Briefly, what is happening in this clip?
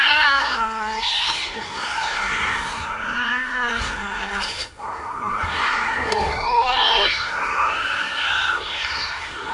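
A crowd of hungry street cats meowing and yowling all at once, many long calls overlapping without a break, begging to be fed.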